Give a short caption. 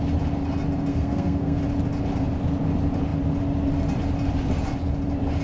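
Interior sound of a transit bus on the move: its Cummins ISB straight-six turbodiesel runs steadily at cruising speed under constant road and tyre noise, with irregular rattles and knocks from the body.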